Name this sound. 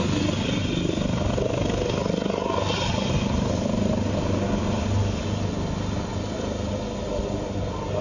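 helicopter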